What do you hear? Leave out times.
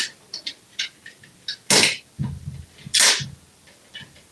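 Sharp clacks and ticks of a red plastic toy tool handled in an African grey parrot's beak and knocked against the vanity countertop.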